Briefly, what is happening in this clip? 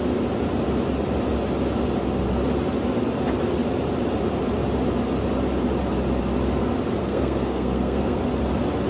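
JCB backhoe loader's diesel engine running under load while the backhoe arm digs out bamboo roots.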